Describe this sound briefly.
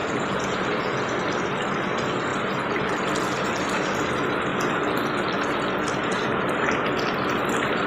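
Prawn and egg curry simmering in a pan, a steady bubbling hiss.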